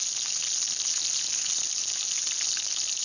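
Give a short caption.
Breaded croquettes deep-frying in a pan of hot oil: a steady sizzle with many small crackles.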